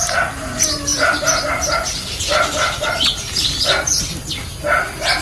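Chickens clucking in short repeated notes, with small birds chirping high above them.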